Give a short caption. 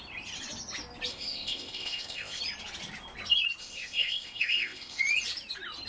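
Red-billed leiothrix (Pekin robin) and other cage birds chirping and calling: a steady stream of short high chirps.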